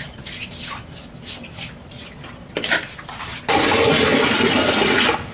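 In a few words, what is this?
tap water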